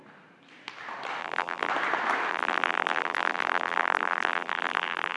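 Audience applauding. It starts about a second in, quickly builds to a full round of clapping and begins to ease off near the end.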